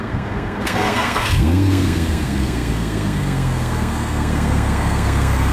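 Audi R8 V10 cold start: the starter cranks for about a second, the V10 catches just under one and a half seconds in with a rev flare that rises and falls, then settles into a steady fast idle.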